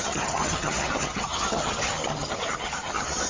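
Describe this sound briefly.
Young Georgian shepherd dogs (nagazi) panting, out of breath from running and playing.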